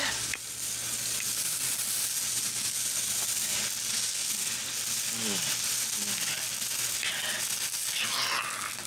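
Handheld sparkler burning close by with a steady fizzing hiss, with a sharp click about half a second in and a few fainter ones later.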